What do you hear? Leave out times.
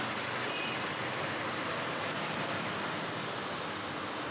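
Road vehicles passing.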